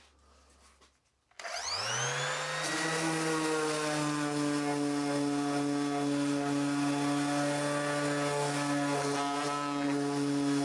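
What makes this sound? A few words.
orbital sander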